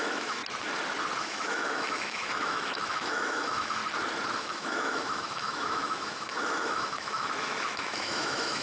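A person breathing hard and rhythmically close to the microphone, about one breath every second and a half, with a few faint ticks.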